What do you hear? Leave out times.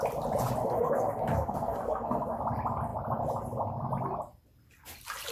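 Greens bubbler running: an air blower forcing bubbles through a tub of wash water, a steady rushing, bubbling churn with a faint hum.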